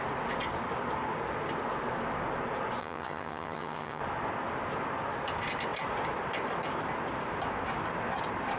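Light metallic clicks and clinks of bolts and a steel exhaust can being fitted to a motorcycle's mounting bracket, the sharpest about six seconds in, over a steady background hiss.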